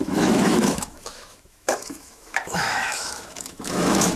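A man's straining grunts and heavy breaths, twice, as he heaves on a heavy switch chassis of about 31 kg.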